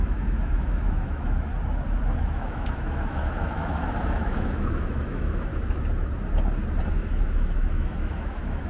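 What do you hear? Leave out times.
City street traffic: passing cars and other vehicles with a steady low rumble.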